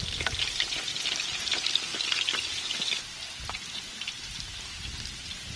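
Pork skins deep-frying in hot oil in an aluminium pot: a steady sizzle studded with many small sharp pops, the sign that the skins are starting to burst and puff into chicharrones. The sizzle thins a little after about three seconds.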